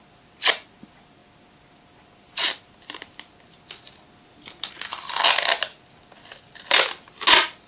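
Masking tape being picked at and torn from its roll: a few short sharp rips, a longer rough peel about four and a half seconds in, and two loud rips near the end, the last the loudest.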